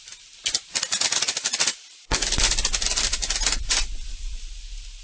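Computer keyboard typing in rapid clicks: a short run about half a second in, then after a brief pause a longer, denser run that thins out, with a low rumble under it.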